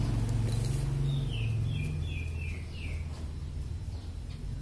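A small bird chirping a quick run of short, high, slightly falling notes for about a second and a half, over a low hum that fades away during the first few seconds.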